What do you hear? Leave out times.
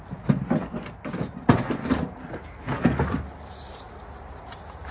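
Power tools being shifted around in a pickup truck bed: a run of irregular clunks and knocks as the equipment is moved and the pole saw shaft is pulled out.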